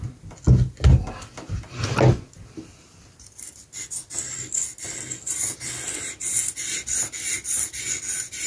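A multi-tool's knife blade stroked freehand across a two-sided Parkside sharpening stone: a rhythmic scraping of steel on stone, about three strokes a second, starting about three seconds in. Before it come a few knocks as the tool and stone are handled.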